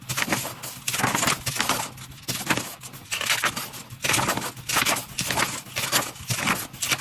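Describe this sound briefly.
Paper pages of a sticker activity pad being turned one after another.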